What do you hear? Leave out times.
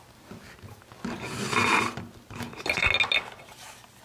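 Shuffling.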